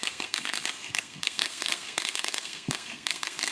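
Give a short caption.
Firecrackers and fireworks going off across a neighbourhood: a continuous dense crackle of many small pops.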